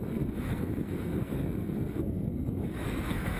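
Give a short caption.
Motorcycle riding at steady speed on a gravel dirt track: wind buffeting the on-board camera's microphone over the running engine.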